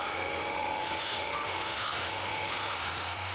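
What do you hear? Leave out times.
Backpack brush cutter's small petrol engine running at high revs. Its pitch rises and falls as the throttle is worked while the tanika blade cuts through grass and undergrowth.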